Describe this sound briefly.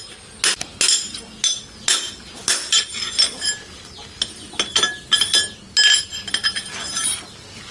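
Hand hammer striking a steel axe head held in tongs on a steel post anvil.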